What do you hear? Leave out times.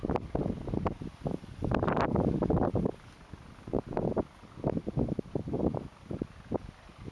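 Several large dogs eating from steel bowls: an irregular run of short clicks and crunches from chewing and from bowls knocking.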